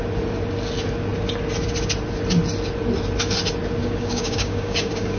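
Short, light scraping strokes of a kitchen knife shaving the skin off a raw potato, irregularly spaced, over a faint steady hum.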